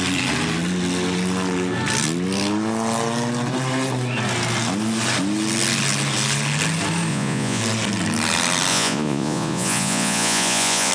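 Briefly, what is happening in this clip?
Several demolition derby cars' engines revving up and down at once, their pitches rising and falling over one another, loud throughout.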